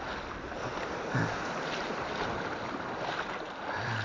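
Small waves washing in on the shore of a calm sea, a steady rush of surf with wind on the microphone.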